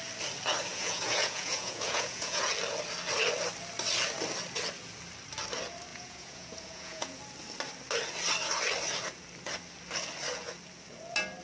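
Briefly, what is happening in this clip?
A metal spatula stirring and scraping around a wok as garlic and onions sauté in sizzling fat, in irregular strokes.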